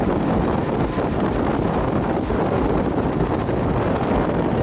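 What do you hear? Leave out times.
Steady wind buffeting the microphone on a pontoon boat under way, mixed with the rush of the boat's motor and water.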